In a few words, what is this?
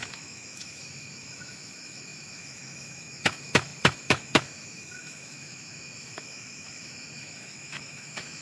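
cleaver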